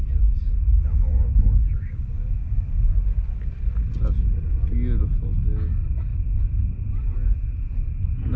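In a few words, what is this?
rumble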